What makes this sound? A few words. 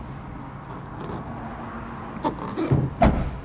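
car tailgate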